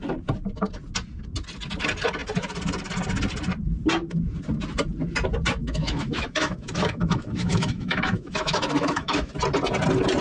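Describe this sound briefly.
Hand ratchet clicking in short runs as bolts are backed out of a steel cover, mixed with scrapes and light knocks of metal being handled.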